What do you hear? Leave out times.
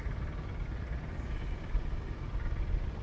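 Honey bees buzzing steadily around an opened hive, under a low rumble of wind on the microphone.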